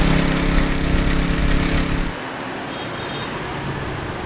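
Small 125cc motorbike engine running steadily, its note mixed with low rumble. About two seconds in, the engine note cuts off abruptly and gives way to an even rushing noise.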